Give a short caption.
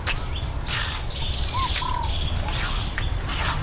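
Rough stones being set into a wall bedded in wet mud mortar: scattered knocks and clacks of rock on rock, with scraping and squelching of mud, over steady high-pitched chirping.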